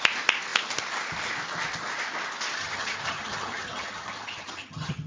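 An audience applauding, a steady dense clapping that dies away about five seconds in, with a few low thumps as it ends.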